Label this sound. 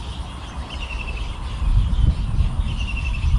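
bird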